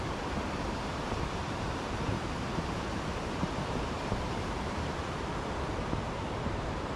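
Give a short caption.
Steady rushing of a mountain stream, an even wash of water noise with no change in level.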